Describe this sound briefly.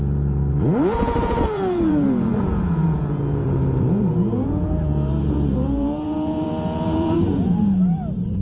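Kawasaki superbike engine running steadily at low revs.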